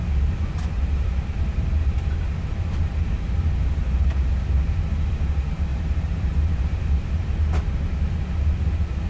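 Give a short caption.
Steady low rumble inside an Airbus A320 cockpit while the aircraft stands still.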